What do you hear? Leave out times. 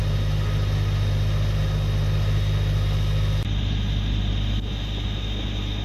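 Enclosed engine-driven flood pump set running steadily: a loud, constant low drone.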